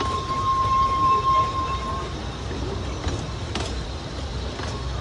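Ffestiniog Railway narrow-gauge coaches rolling slowly past over the track, with a steady low rumble and a few sharp clicks of wheels over rail joints. A single steady high tone sounds over it and fades out about two seconds in.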